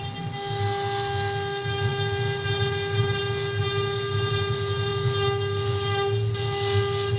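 Multi-spindle CNC router running, its spindle motors giving a steady whine over a low hum while the cutters carve a wooden relief panel. A rougher cutting hiss swells in the second half.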